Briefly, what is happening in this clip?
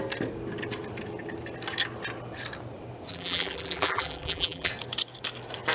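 Hands handling 3D-printed plastic sample strips and their metal screws on a wooden board: scattered clicks, clinks and rustles over a steady low hum.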